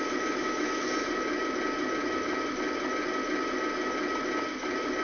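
Small electric gearmotor of an RC model tank's barrel-elevation drive whining steadily as the gun is lowered by the transmitter stick, running toward its limit switch.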